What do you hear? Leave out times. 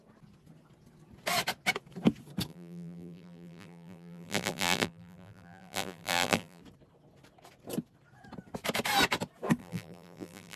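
Cordless impact driver run in short bursts, driving screws that fix metal drawer slides to a plywood drawer and its cabinet.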